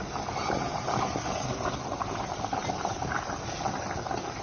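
Hot oil tempering of garlic, green chillies and curry leaves scraped from a small pan into a pot of simmering papaya tamarind stew: a steady soft hiss with light scrapes and ticks of a wooden spatula against the pan.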